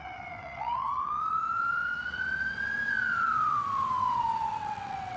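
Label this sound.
siren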